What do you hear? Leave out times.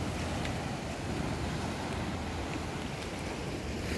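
Sea surf breaking and washing against jetty rocks.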